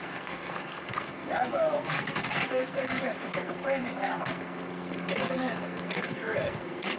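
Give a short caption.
Ice axes and crampon points striking into a glacier ice wall as a climber works up the face.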